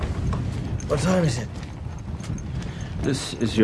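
A steady low rumble with scattered clattering and creaking, broken by two short voice-like calls, one about a second in and one near the end.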